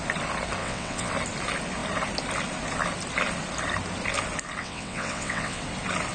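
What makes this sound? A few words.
sink drain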